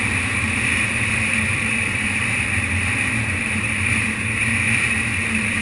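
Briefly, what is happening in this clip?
BMW 530d driving on a road, its steady rumble of road and wind noise muffled by the GoPro's sealed waterproof housing.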